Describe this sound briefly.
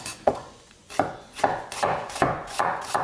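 A cleaver chopping shallots on a wooden cutting board.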